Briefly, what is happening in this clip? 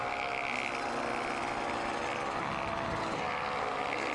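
Kawasaki KX100 two-stroke dirt bike engine running under throttle while riding.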